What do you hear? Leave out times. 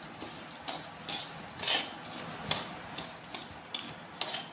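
Metal slotted spatula scraping and stirring broken wheat (dalia) in a kadhai as it roasts in ghee: a run of soft, irregular scrapes of metal on the pan through the grains.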